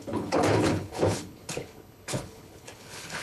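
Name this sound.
plastic sack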